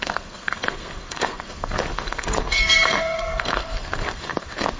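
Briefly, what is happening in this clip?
Footsteps crunching on a gravel track at a steady walking pace.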